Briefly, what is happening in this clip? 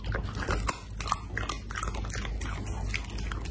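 A dog biting and chewing pieces of raw meat fed by hand, a rapid, continuous run of short clicks and smacks from its jaws.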